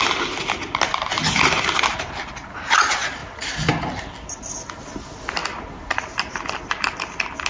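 A small cardboard product box being opened, with faint tearing and crinkling of the packaging. This is followed by a few short rustles and scattered small clicks as a round cosmetic jar is handled and opened.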